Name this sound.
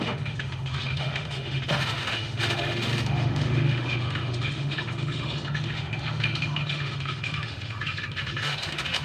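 food packet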